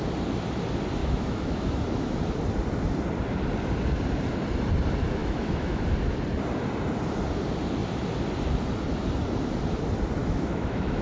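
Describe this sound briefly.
Wind rumbling across the microphone over the steady wash of breaking surf.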